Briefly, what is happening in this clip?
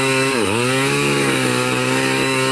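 Large two-stroke chainsaw cutting lengthwise through a huge log, the engine at full throttle and bogging under load.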